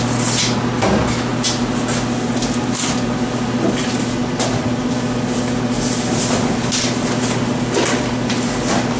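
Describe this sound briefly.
Scattered knocks and clatter as metal glaze-storage bins and a bag of powder are handled.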